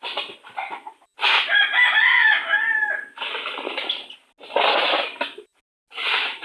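A rooster crows once, a call of nearly two seconds starting about one and a half seconds in. Several short noisy bursts come before and after it.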